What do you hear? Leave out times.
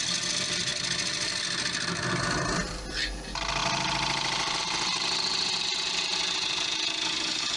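A bowl gouge cutting into a wet cherry-wood bowl blank spinning on a wood lathe: a loud, steady rough cutting noise over the lathe's hum, broken by several short pauses in the cut.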